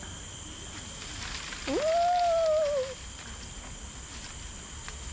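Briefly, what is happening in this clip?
Forest ambience: low wind rumble on the microphone under a steady high drone.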